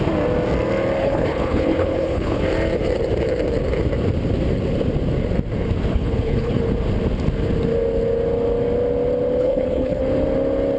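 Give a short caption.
Race car's engine pulling hard on track, its note climbing steadily and dropping back at each upshift.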